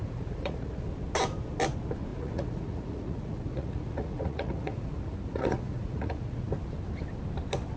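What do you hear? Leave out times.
Scattered, irregular clicks and light metallic taps, about a dozen.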